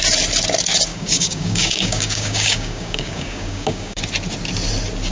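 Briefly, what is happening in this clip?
Cardboard being handled and cut with scissors: an irregular string of sharp snips, taps and scrapes as the scissors cut through the cardboard and the cardboard and a metal ruler are moved and knocked on the table.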